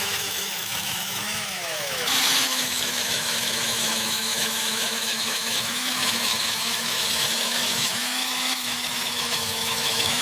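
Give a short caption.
Corded angle grinder with a new DeWalt grinding disc running steadily, grinding rust off a wrought iron railing. Its motor whine sags in pitch now and then as the disc is pressed into the metal.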